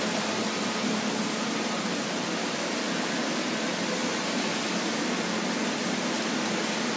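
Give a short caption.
Diesel wheel loaders working beach sand, a steady engine hum over a constant rushing noise.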